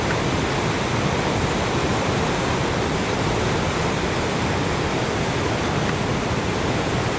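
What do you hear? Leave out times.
Steady rush of whitewater rapids pouring through an artificial slalom channel, an even roar of churning water with no break.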